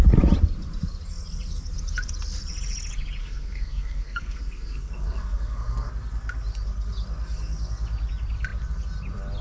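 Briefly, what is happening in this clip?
Insects chirping in short repeated bursts over a steady low rumble.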